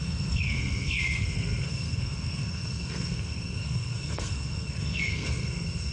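Outdoor forest ambience: a steady high insect drone over a low rumble, with three short falling chirps, two about half a second in and one past the middle, and a single sharp click between them.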